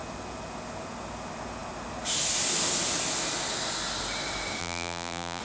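A Meitetsu 3150-series electric train standing at the platform lets out a sudden loud hiss of compressed air about two seconds in, which fades away over the next few seconds.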